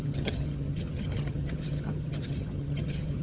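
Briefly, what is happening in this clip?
Scattered light clicks and scrapes of digging and handling in soil, over a steady low rumble.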